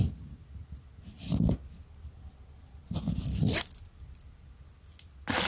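Handling noises from jewellery and packing being moved about on a cloth-covered table: a short knock about one and a half seconds in, then two bursts of rustling.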